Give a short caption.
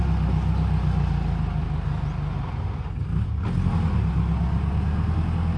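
Compact diesel tractor engine running under load while pulling a disc harrow through loose sandy soil.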